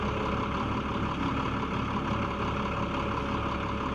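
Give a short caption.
Heavy military wrecker truck's diesel engine idling steadily.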